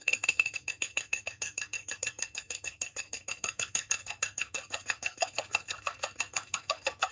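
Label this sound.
mixing bowl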